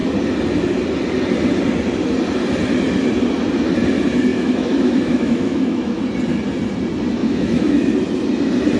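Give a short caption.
Freight train of empty container flat wagons rolling past at speed: a steady loud rumble of wheels on rail.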